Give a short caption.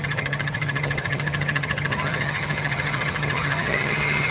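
Off-road 4x4's engine running steadily, with an even, rapid pulse to its note.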